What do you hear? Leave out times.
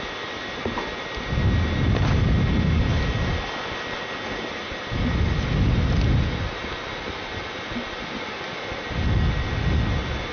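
Steady hiss of the space station's cabin ventilation fans, carrying two faint steady tones.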